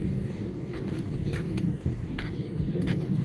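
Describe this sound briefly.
Fishing gear being handled.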